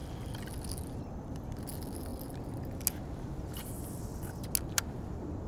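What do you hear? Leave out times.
Handling of a baitcasting fishing rod and reel while working a lure.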